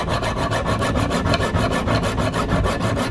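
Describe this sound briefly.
Coarse 100-grit sharpening stones on a Wicked Edge guided sharpener scrubbing rapidly back and forth along a clamped chef's knife edge, a steady rasp of abrasive on steel. It is the grinding stage that sets a 25-degree bevel and raises a burr along the edge.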